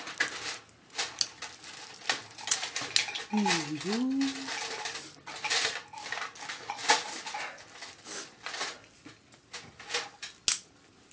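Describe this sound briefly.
Makeup brushes and small metal tools clicking and clinking together as they are handled.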